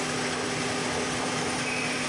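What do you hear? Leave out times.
CNC router spindle milling a cylindrical workpiece turned on a rotary axis: a steady motor hum with a constant cutting hiss, unchanging throughout.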